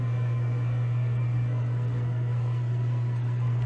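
Steady low electrical hum with a soft hiss over it: the running noise of micro-soldering bench equipment.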